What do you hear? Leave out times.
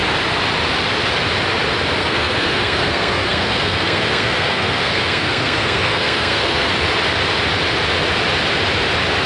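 River water pouring over a low concrete dam spillway: steady rushing whitewater.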